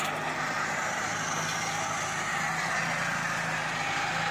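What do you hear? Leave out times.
Kubota MU5501 tractor's diesel engine running under load while its 7 ft rotavator churns dry soil.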